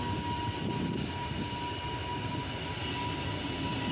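Aircraft engines running steadily: a constant whine over a rumble.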